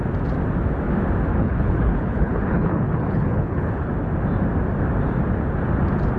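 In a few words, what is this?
surf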